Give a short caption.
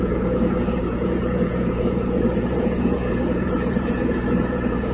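An engine on a fishing boat running steadily: an even, low drone that does not change.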